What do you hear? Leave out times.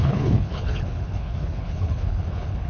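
Inside a car driving slowly along a flooded street in the rain.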